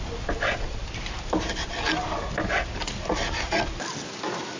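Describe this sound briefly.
Scattered clinks, scrapes and sharp knocks of cooking utensils against a pan or dishes while food is being stirred and handled.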